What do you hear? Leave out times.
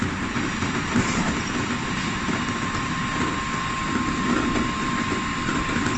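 Electric train running at speed, heard from inside behind the driver's cab: a steady rumble of wheels on rail with a faint steady whine and a few scattered clicks.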